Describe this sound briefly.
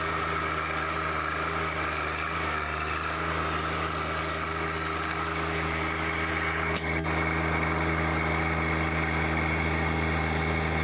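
Small compact tractor's engine running steadily.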